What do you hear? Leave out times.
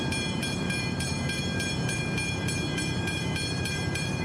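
Railway level crossing warning bells ringing continuously in fast, even strokes while the boom gates are down, over a low rumble that fades and returns.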